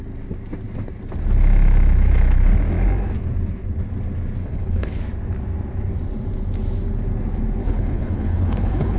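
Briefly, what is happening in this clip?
Engine and road noise of a moving vehicle heard from inside its cab.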